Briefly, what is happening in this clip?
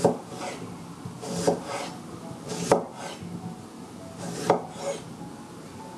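Kitchen knife slicing a cucumber on a wooden cutting board.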